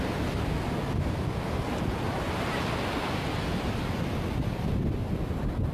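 Heavy surf breaking and washing up a beach, a steady loud rush that swells about midway, with gusty wind buffeting the microphone.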